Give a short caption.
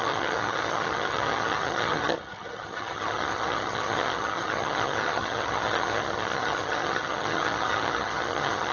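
Circular sawmill running: the engine powering it runs steadily while the big head saw blade spins without cutting.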